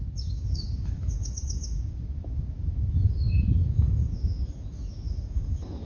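Birds singing: several runs of quick high chirps over a steady low rumble that swells a little around the middle.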